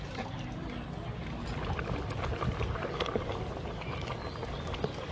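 Chicken and palm fruit curry boiling in a pot, stirred with a wooden spatula: a steady bubbling hiss with small scattered clicks and a low rumble underneath.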